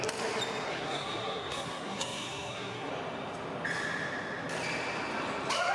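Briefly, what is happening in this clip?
Badminton rackets hitting a shuttlecock.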